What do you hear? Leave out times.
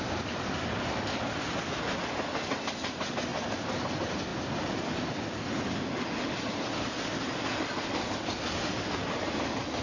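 Double-stack intermodal freight train's well cars rolling past close by: a steady rumble of steel wheels on the rails with a running clickety-clack of wheel clicks.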